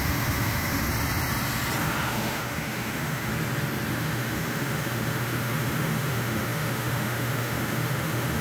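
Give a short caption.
Steady loud rushing noise from a running machine such as a blower.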